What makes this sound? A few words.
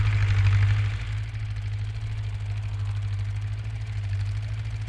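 tractor engine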